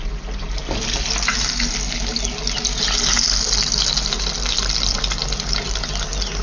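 Battered bird pieces deep-frying in hot oil in a pot: a steady sizzle with crackling, growing louder about a second in and strongest around the middle.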